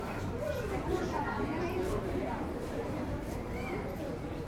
Jardín Allende, Obregon, León, Gto., Mexico - Mercado tianguis del Barrio o centro comercial Allende y jardín.
Walking around the market, tianguis and plaza Jardín Allende.
It was a Tuesday, day that the tianguis is working together to the market that works every day.
There are many businesses like a tortilla, butcher, fruit shops, and also clothes, stamen, dolls stands, and people. And much more.
I made this recording on February 18th, 2020, at 2:38 p.m.
I used a Tascam DR-05X with its built-in microphones and a Tascam WS-11 windshield.
Original Recording:
Type: Stereo
Paseando por el mercado, tianguis y plaza de Jardín Allende.
Fue un martes, día en que el tianguis está trabajando junto al mercado que está todos los días.
Hay muchos negocios como tortillería, carnicería, frutería, y también puestos de ropa, de muñecas, de estambre y mucha gente. Y mucho más.
Esta grabación la hice el 18 de febrero 2020 a las 14:38 horas.
Guanajuato, México, 18 February